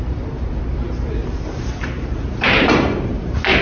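Snooker balls knocking on the table, with two loud sharp knocks near the end as the object ball strikes the pocket jaws and stays out.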